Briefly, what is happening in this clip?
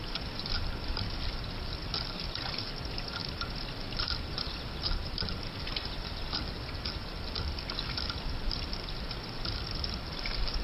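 Mourning dove pecking through hulled sunflower seeds on a wooden platform feeder: scattered light, irregular clicks and ticks over a steady outdoor background hiss and low rumble.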